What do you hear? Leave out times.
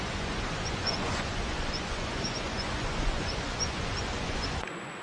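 Wind rumbling on an outdoor camera microphone, with short high chirps repeating irregularly over it.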